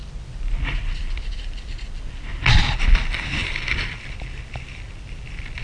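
Footsteps crunching in snow, with one sharp knock close to the microphone a little under two and a half seconds in.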